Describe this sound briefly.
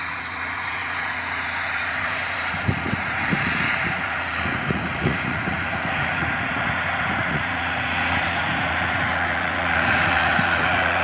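Zanello 4200 tractor's diesel engine running steadily under load while pulling a disc harrow.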